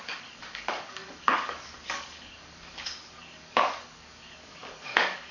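Platform boot heels clacking on a tiled floor as a dancer walks and pivots around a dance pole: about six sharp, irregularly spaced knocks.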